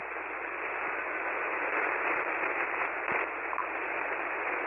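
Received single-sideband signal of an ICOM IC-718 transmitter keyed up with nobody speaking: a steady hiss squeezed into the narrow voice band. It is the background noise of the open microphone brought up by the radio's speech compressor, which net control judges not too bad.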